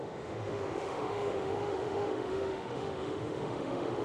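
Sportsman late-model dirt race cars' engines running hard around the oval, a steady, slightly wavering engine drone over road-like noise.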